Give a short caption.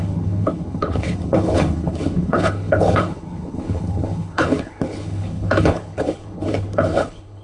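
Wooden spatula scraping and knocking against a metal pan as onions, tomatoes and spices are stirred over the heat, with the food sizzling.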